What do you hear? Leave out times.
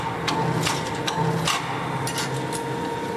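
Hydraulic forging press running with a steady motor hum whose tone changes several times as the ram works the steel, over irregular metallic clanks and clinks of tongs and the hot steel billet against the dies.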